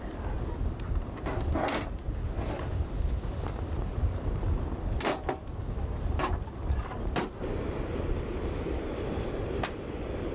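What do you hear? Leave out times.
Strong wind buffeting the microphone with a steady low rumble, and a few sharp clanks as the panels of a folding metal stove windscreen are unfolded and set in place.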